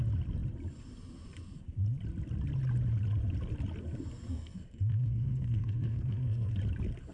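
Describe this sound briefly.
Diver breathing underwater through a scuba regulator: a short inhale hiss.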